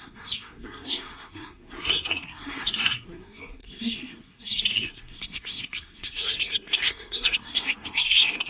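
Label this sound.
cage bird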